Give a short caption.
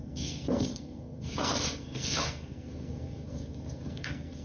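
Salt poured into a glass bowl and fingers mixing a wet herb, garlic and olive-oil marinade.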